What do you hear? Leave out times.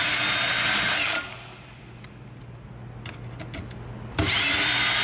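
Cordless drill driving screws snugly down into a U-shaped metal frame base.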